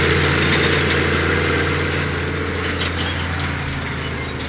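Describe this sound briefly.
Oliver farm tractor's engine running steadily under load while pulling a forage wagon across the field, with scattered clanks and rattles.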